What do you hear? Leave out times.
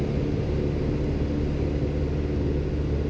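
Engine and propeller of a single-engine light aircraft droning steadily in cruise, heard from inside the cockpit.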